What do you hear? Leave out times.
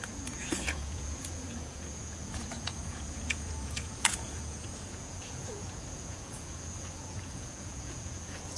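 Steady high-pitched insect chorus droning throughout, with scattered light clicks and taps of a spoon against a bowl and plate during eating.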